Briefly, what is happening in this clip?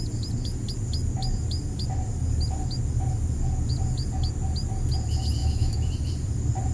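Small birds chirping.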